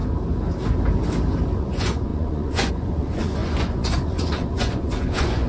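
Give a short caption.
A series of light clicks and knocks, irregularly spaced, over a steady low rumble.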